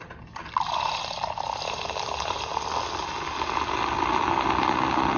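Nespresso electric milk frother running, its spinning whisk whirring and swishing the milk into foam. It starts about half a second in and grows slowly louder.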